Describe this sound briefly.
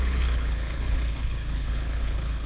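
Adly Hurricane 320 quad's engine running under way, holding a steady note with the throttle eased off and opened again a few times.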